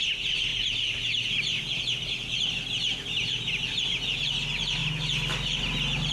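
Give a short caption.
A large flock of five-day-old broiler chicks peeping non-stop, a dense chorus of overlapping high peeps over a faint low steady hum.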